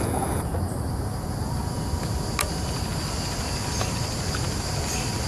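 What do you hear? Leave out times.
Steady, high-pitched chorus of insects such as crickets, running unbroken.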